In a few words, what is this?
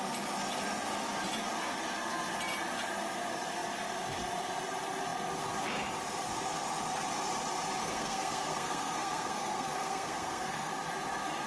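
steam locomotive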